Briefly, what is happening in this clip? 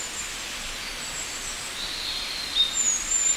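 A chorus of birds singing and chirping, many short overlapping calls and trills, over a faint steady hiss of outdoor background noise.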